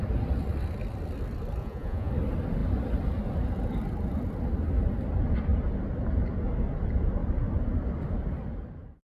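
Street traffic noise: a steady rumble of passing vehicles that fades out about nine seconds in.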